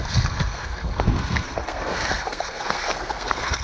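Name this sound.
wading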